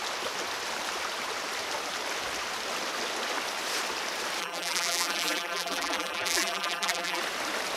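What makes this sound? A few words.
creek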